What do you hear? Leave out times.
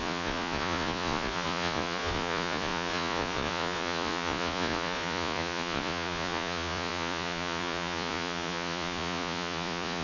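Steady heavy rain: an even hiss of falling water dotted with many individual drop hits, unchanging throughout.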